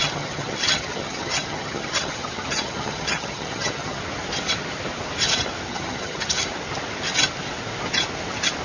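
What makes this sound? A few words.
clicks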